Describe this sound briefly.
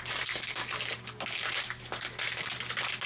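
Foil ink-cartridge pouch crinkling as it is cut open with scissors and pulled apart, a dense irregular run of crackles and rustles.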